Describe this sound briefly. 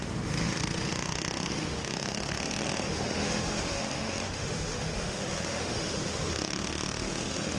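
Small four-stroke go-kart engines running at racing speed.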